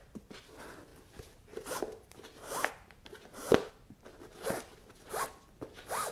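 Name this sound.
shoelace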